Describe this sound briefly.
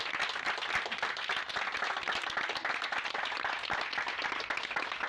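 A group of people applauding, many hands clapping steadily together, with one pair of hands clapping close by.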